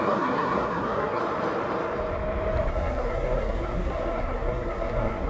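Cyrusher Trax fat-tire e-bike rolling at about 27 mph: a steady rush of tire noise on asphalt with a faint thin whine, and wind buffeting the microphone, heavier from about one and a half seconds in.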